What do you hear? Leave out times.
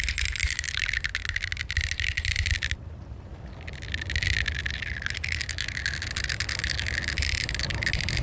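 Sound-installation soundscape built from recordings of seashells and pebbles being handled: a dense rattling, scraping clatter.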